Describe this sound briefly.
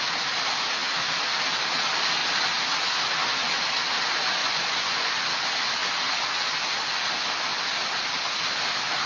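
Steady rain falling, an even hiss with no breaks or individual drops standing out.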